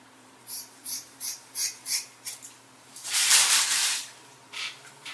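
Scissors snipping through hair, about six quick cuts roughly a third of a second apart, then a louder rush of noise lasting about a second.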